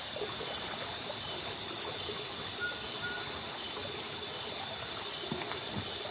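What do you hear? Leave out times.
Stream water trickling and rushing over rocks, with a steady high drone of night insects throughout.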